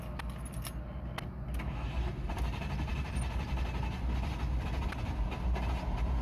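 Low, steady vehicle rumble that grows slowly louder, with a few light clicks.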